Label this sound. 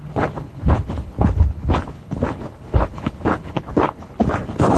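footsteps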